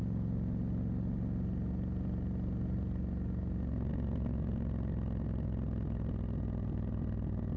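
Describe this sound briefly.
Triumph Scrambler 1200 XC's 1200 cc parallel-twin engine, heard from the rider's seat.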